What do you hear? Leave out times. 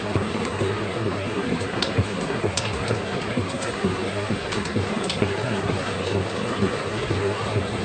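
Keema-coated boiled eggs deep-frying in hot oil in a kadai: a steady sizzle and bubbling with scattered sharp crackles and pops, over a low steady hum.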